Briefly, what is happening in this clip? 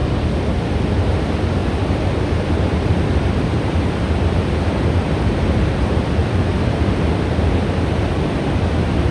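Steady rushing of a fast mountain stream flowing through a rocky canyon, an even, unbroken hiss of water.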